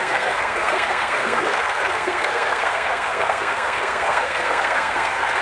Weir and running water, Lübbenau, Germany - Weir and running water, cyclists over metal bridge
Running water bubbling over the small weir. 3 cyclists cross the metal bridge.